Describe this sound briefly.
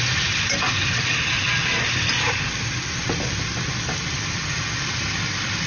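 Minced chicken sizzling in hot oil in a frying pan, with frequent short scrapes and taps of a spatula against the pan as the mince is stirred and broken into small pieces.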